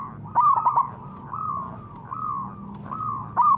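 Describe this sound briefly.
Zebra doves cooing.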